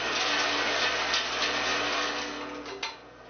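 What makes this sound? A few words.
weigh filler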